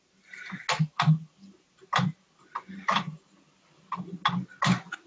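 Computer mouse clicking, a handful of sharp, irregularly spaced clicks, as a shapefile rectangle is drawn and edits are saved in the mapping software.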